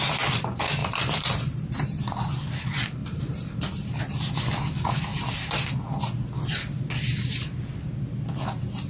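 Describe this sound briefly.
Paper rustling and scraping as journal cards and small paper envelopes are slid out of and back into the pockets of a paper journal.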